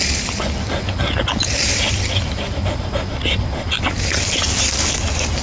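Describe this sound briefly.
A pit bull panting, with scattered clicks and knocks, over a steady low hum.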